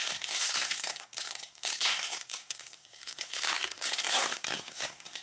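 Foil wrapper of a 2017-18 Prizm basketball card pack crinkling and rustling in irregular bursts as it is torn open by hand and the cards are slid out.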